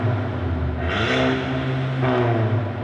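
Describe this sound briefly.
A 2019 Mercedes-Benz A250's turbocharged 2.0-litre four-cylinder being revved while standing, through an Armytrix decat valvetronic exhaust with its valves open.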